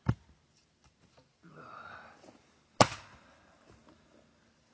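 Axe chopping firewood into chunks: two sharp strikes about three seconds apart, the second the louder, with a few light knocks between.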